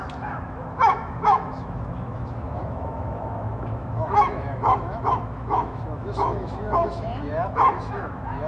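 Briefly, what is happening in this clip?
A dog barking in short, sharp barks.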